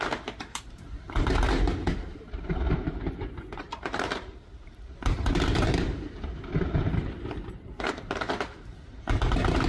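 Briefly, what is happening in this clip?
Aerial firework shells bursting.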